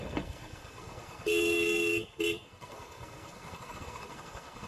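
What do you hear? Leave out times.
Royal Enfield Classic 350's single-cylinder engine running steadily under way, heard from the handlebars with road and wind noise.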